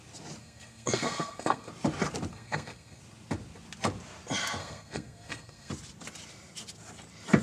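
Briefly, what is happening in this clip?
A car alternator being worked by hand into its mounting position in the engine bay, knocking and scraping against the surrounding metal. Irregular clunks and clicks.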